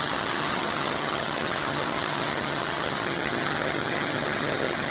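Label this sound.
river rapids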